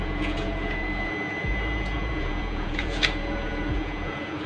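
Punch-down tool clicking as wires are repunched into a telephone terminal block: a few short sharp snaps, the loudest about three seconds in, over a steady background hum with a faint high whine.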